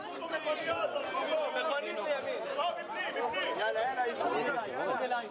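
Many voices talking over one another at once: a crowd's chatter, with no single voice standing out.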